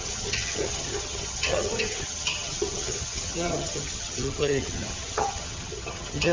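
Food frying in hot oil in a cooking pot, sizzling steadily while being stirred, the spoon scraping and clicking against the pot a few times.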